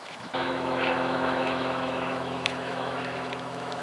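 A steady, even engine drone that starts abruptly about half a second in. A single sharp knock comes near the middle.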